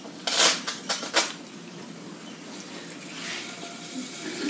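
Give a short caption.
Wet clay being thrown by hand on a spinning potter's wheel: sloshy, watery sounds of wet hands and slurry on the clay over a steady low hum.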